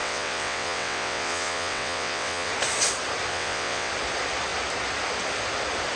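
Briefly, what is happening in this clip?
A steady, loud rushing noise without any pitch.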